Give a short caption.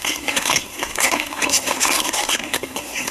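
Close-miked chewing and crunching of a fried chicken and fries meal.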